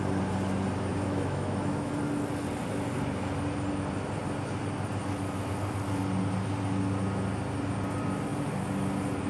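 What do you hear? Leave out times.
A motor running steadily nearby: an even low hum over background noise.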